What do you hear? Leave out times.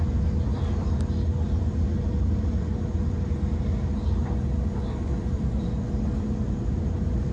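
Steady running noise of a Waratah A-set double-deck electric train heard from inside the passenger cabin: a low rumble of wheels on rail with a constant hum over it and a few faint ticks.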